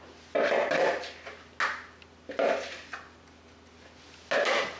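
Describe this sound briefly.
A utensil scraping and tapping sauce out of a plastic mixing bowl: about seven short scrapes and knocks at uneven intervals.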